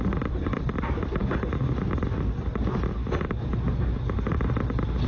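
Metro-North commuter train running at speed, heard from inside the car: a steady low rumble with a rapid, irregular clatter of the wheels on the track.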